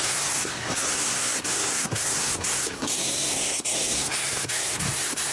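HVLP turbine spray gun spraying thinned paint: a steady air-and-paint hiss, briefly broken off several times.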